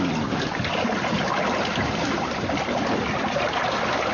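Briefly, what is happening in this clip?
Kayak paddling on calm water: paddle blades dipping and dripping, with water lapping and a few light clicks.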